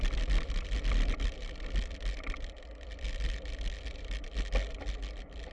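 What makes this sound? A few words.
bicycle on gravel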